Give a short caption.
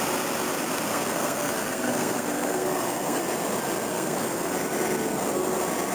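Hot air balloon's propane burner firing in one long, steady burn.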